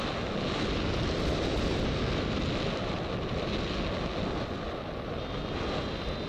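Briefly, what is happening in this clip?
Airflow rushing over the microphone of a hang glider in flight.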